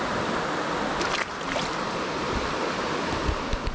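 Running river water, a steady loud wash of noise with no distinct events, cutting out abruptly at the very end.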